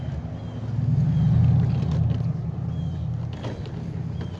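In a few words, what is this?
vehicle engine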